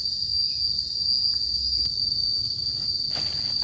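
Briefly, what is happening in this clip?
Steady, high-pitched chorus of insects, with an occasional faint click or knock.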